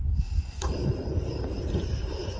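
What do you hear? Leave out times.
Knife cutting through a small fish on a wooden cutting board, with a couple of sharp knocks of the blade on the board. Wind rumbles on the microphone underneath.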